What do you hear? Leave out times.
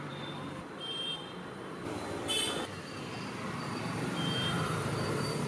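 Steady road traffic noise.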